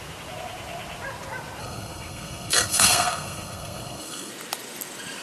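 A compound bow being shot: two sharp snaps about a third of a second apart, midway through, the second louder with a short ringing tail, as the string is loosed and the arrow flies. A few faint clicks follow.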